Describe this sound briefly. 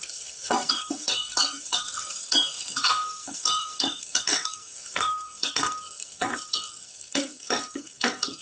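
A spatula stirring and scraping garlic, onions and shallots in oil in a metal pan, with quick repeated clinks and scrapes against the pan over a steady sizzle.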